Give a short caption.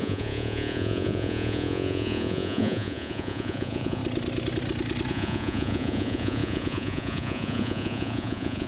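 Off-road motorcycle engine running under way on a trail, its revs rising and falling several times as the throttle is worked.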